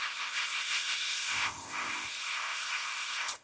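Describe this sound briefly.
Airbrush spraying thinned paint: a steady hiss of air and paint from the nozzle.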